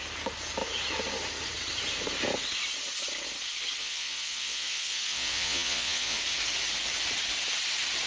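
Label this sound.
wind in leaves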